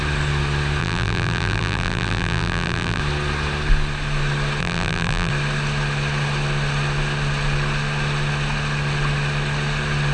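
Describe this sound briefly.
A small boat's motor running at a steady low speed, giving an even low hum.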